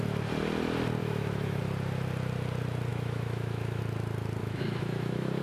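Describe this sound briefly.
Honda Vario 150 scooter's single-cylinder four-stroke engine running through an F2Racing CL Long aftermarket exhaust while riding, its note rising and falling with the throttle.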